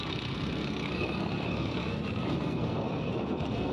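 Motorcycle engine running steadily under way.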